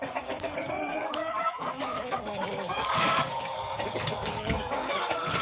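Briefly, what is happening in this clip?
A flock of chickens clucking while pecking at a heap of bagels, their beaks striking with many quick, irregular clicks.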